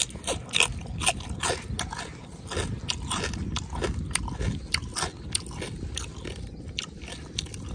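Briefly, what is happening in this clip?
Close-up chewing of grilled pig tail: wet mouth smacks and crunching of the charred skin.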